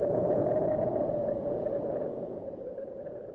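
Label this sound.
sound effect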